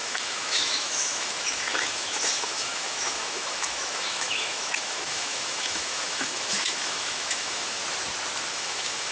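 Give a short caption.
Chewing and lip-smacking while eating roasted duck meat by hand: scattered short wet clicks. Behind it runs a steady outdoor hiss with occasional bird chirps.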